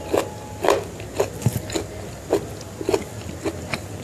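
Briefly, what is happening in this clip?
Close-miked chewing and biting of chicken liver and gizzard curry with rice: an irregular run of wet mouth clicks and smacks, with a few sharper, louder ones.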